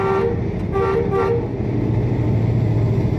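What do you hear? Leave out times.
Pakistan Railways ZCU-20 diesel-electric locomotive running under way with a steady low engine and rail noise.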